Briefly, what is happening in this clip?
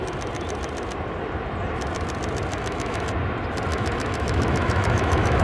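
Airbus A380 jet engines on the landing rollout.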